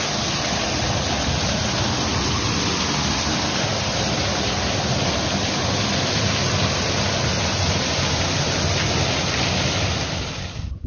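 Small waterfall: a curtain of water pouring off a stone ledge into a pond, heard close up as a steady, loud splashing rush. It cuts away suddenly near the end.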